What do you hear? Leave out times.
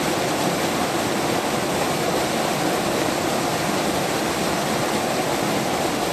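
Creek waterfall.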